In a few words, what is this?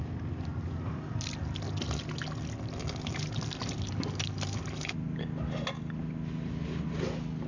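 water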